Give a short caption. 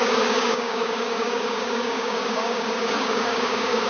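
A swarm of honey bees buzzing: a steady, dense hum of many bees flying around the cluster where their queen has landed.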